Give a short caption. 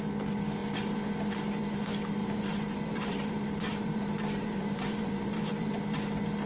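Hands kneading a ball of yeast bread dough on a wooden tabletop: faint soft pressing and squishing.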